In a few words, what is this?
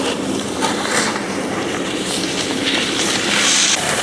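skis on snow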